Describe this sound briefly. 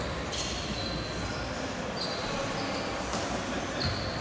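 Basketball bouncing on a hardwood gym court, with sneakers squeaking on the floor several times in short, high chirps.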